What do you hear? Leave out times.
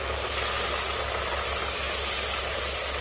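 Ground green masala paste frying in hot oil with browned onions in a pressure cooker: a loud, steady sizzle as the wet paste hits the oil, stirred with a spatula.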